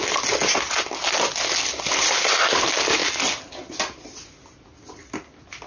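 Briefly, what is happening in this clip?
Clear plastic wrapping crinkling and tearing in irregular bursts as a small boxed replica wand is unwrapped by hand. There are a few sharp clicks and taps in between.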